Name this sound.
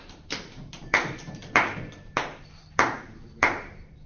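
strikes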